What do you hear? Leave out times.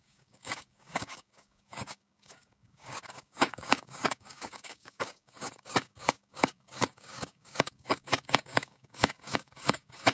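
Chinese cleaver chopping meat on a cutting board.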